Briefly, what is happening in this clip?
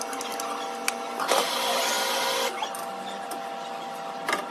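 Café counter work sounds.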